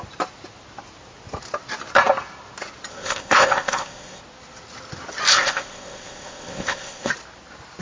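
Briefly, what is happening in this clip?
Dry split kindling and wood being handled: a handful of short scrapes and sharp wooden knocks at irregular intervals.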